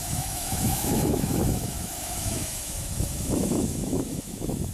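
Wind rumbling in gusts on the microphone over a Honda Civic sedan's engine. The engine's faint note rises and then falls in pitch over the first few seconds as the car moves slowly across grass, towing a rider on cardboard.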